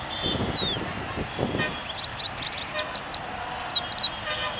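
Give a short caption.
Outdoor soundscape of many small birds making quick, short chirps over a low traffic rumble.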